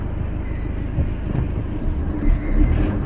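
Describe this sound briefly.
Van engine and road noise heard from inside the cab while driving.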